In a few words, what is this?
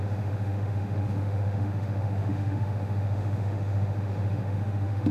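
kitchen appliance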